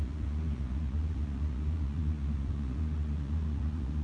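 Steady low droning hum of an indoor shooting range's ventilation, with no shots or other events.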